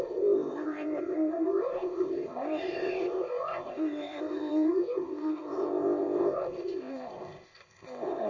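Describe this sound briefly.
Spotted hyenas calling almost without pause over a kill.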